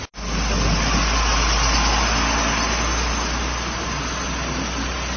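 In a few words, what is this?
truck engine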